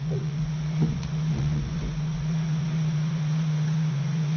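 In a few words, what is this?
boat motor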